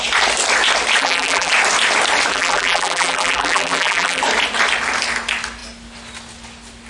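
Audience applauding, starting right away, holding strong for about six seconds and then dying away.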